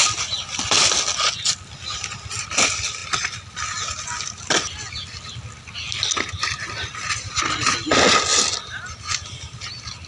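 Flat plastic lay-flat irrigation pipe crinkling and flapping as it is pulled from a folded bundle and laid out, with scattered sharp clicks and a louder rustle about eight seconds in.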